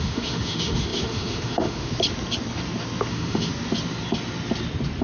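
Hands rubbing and tapping over a surfboard's surface as it is checked for dings: a scatter of small ticks and scrapes, the sharpest a little under two seconds in, over a faint steady hum.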